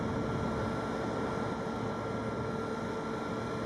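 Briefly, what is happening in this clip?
A vehicle engine running steadily with a constant whine, from the machinery moving the new tram slowly along the track.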